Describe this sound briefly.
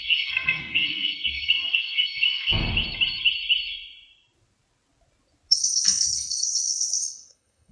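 Rapid, evenly pulsed bird-like chirping trills.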